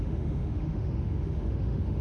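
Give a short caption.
Steady low rumble of a semi-trailer truck cruising, its engine and road noise heard from inside the cab.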